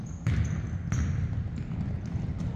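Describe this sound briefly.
Basketball game on a hardwood gym floor: a basketball bouncing.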